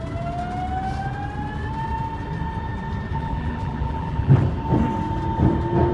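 Metro train's electric traction motors whining as it pulls away. The pitch rises for about two seconds and then holds steady over the carriage's low running rumble, heard from inside the car, with a few knocks near the end.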